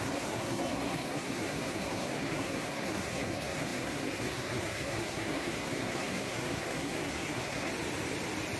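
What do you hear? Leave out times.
Stream water rushing steadily over small rock cascades and falls.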